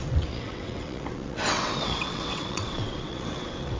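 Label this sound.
breathing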